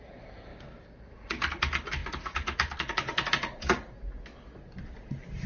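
Typing on a computer keyboard: a quick run of about twenty keystrokes lasting a little over two seconds, then a few lone clicks near the end.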